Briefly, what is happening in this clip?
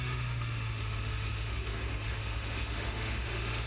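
Onboard sound of a Spec Racer Ford's four-cylinder engine at full throttle, pulling up through the gears. The engine note climbs slowly and drops sharply at each upshift.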